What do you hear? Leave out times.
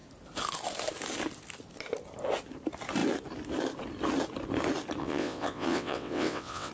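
Close-miked eating: crunchy bites and chewing of sauce-coated fried chicken.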